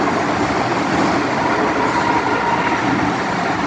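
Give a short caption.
Cabin noise of an MTR Island Line M-Train running through a tunnel: a steady rumble of wheels on rail and running gear.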